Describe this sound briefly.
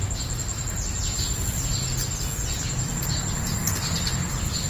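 Outdoor garden ambience: a steady high-pitched insect drone, with short bird chirps scattered throughout over a low background rumble.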